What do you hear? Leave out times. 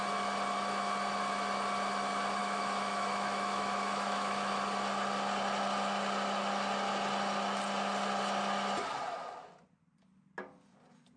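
Metal lathe running steadily, a hum with a held whine, while a tool turns a metal roller for a belt sander.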